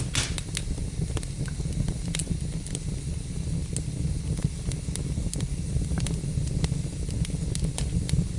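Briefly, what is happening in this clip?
Wood fire crackling in a fireplace: irregular sharp pops and snaps, some much louder than others, over a low steady rumble.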